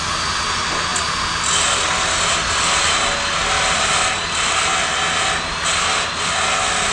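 Stationary sawmill running, driven by a 1927 Rumely OilPull Model E: steady machinery noise with a thin high whine, growing a little fuller about one and a half seconds in.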